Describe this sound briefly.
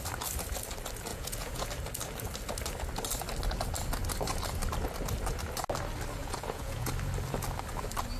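Hoofbeats of a ridden horse on a dirt road: a quick, continuous clip-clop of footfalls over a steady low rumble.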